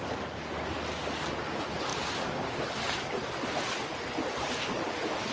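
Creek water rushing and breaking around wooden pilings, a steady wash with faint swishes now and then.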